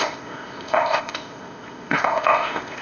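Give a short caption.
A chef's knife slicing grilled chicken thighs on a wooden cutting board: a few light, scattered knocks of the blade on the board.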